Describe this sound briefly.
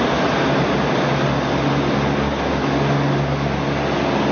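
Diesel trains running at a station platform: a steady low engine drone over constant mechanical noise.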